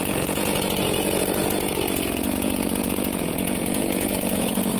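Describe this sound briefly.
Chainsaw running steadily, its pitch shifting slightly a few times.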